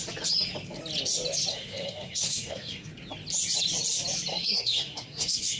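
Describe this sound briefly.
Young roosters and hens clucking softly in short bouts while they feed. A steady chatter of quick high chirps from small birds runs under them.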